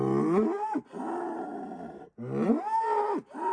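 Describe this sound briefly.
Angus bull bellowing: three long calls in a row.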